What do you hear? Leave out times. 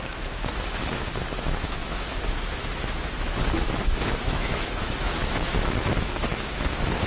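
Steady rain falling in a storm: an even hiss with many faint scattered drop ticks over a low rumble.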